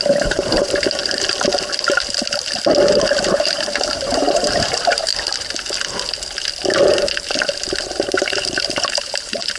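Underwater sound taken in by an action camera's housing: water swirling and sloshing over a steady fine crackle of clicks, with louder surges about three and seven seconds in.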